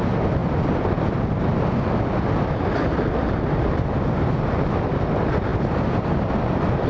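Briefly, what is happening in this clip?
Steady wind rush buffeting the microphone of a camera mounted outside a moving vehicle, mixed with tyre and road noise at cruising speed.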